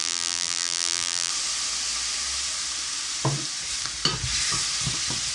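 Chicken bones and vegetables frying in a stainless steel stockpot just after soy sauce has been added, a steady sizzle while they are stirred. From about three and a half seconds in come a few short knocks against the pot.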